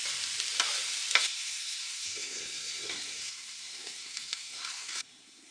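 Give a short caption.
Food sizzling in a hot frying pan as it is stir-fried, with several sharp taps and clicks over the hiss.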